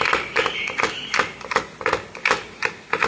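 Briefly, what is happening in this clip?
Screwdriver turning a small screw in the plastic chassis of a toy remote-control car.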